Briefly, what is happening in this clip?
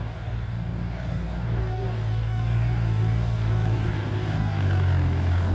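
Preet 955 tractor's diesel engine running as it pulls a trailer over loose dirt. It grows louder as it passes close by.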